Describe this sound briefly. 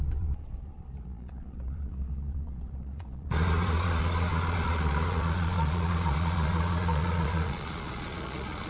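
Third-gen Dodge Ram's 5.9 Cummins inline-six turbo-diesel running, heard from inside the cab as the truck is moved.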